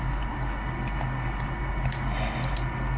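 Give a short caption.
Several small, sharp clicks and taps at irregular intervals, as of handling small plastic parts, over a steady low hum.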